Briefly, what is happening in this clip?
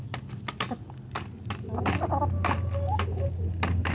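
A flock of hens pecking at pumpkin pie in a glass dish: many sharp taps of beaks on the dish.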